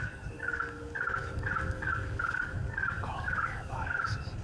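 Turkey yelping on a mouth call: a steady run of about a dozen short yelps, about three a second, all at the same pitch.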